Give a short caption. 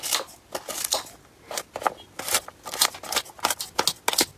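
Plastic food packaging and cling film crinkling and tearing in irregular bursts as packs are opened, with plastic food boxes and lids clicking and knocking on a wooden chopping board.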